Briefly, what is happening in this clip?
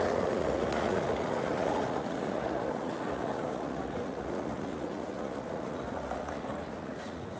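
Steady city street traffic noise at night.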